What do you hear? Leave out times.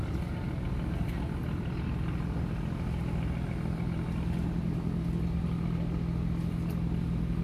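Large boat diesel engine running steadily under way, a low, even drone that holds the same pitch throughout.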